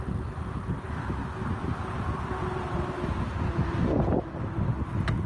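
A minibus coming up from behind and driving past close by: its engine and tyre noise builds and peaks about three and a half seconds in. Wind buffets the microphone throughout.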